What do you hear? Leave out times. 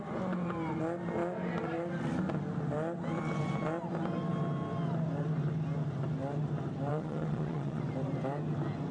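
Several demolition-derby compact cars' engines idling and revving at once, their pitches rising and falling over each other.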